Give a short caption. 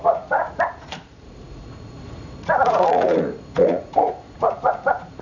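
Casio SK-1 sampling keyboard playing back a sampled human-voiced "woof" as a paw is pressed on its keys.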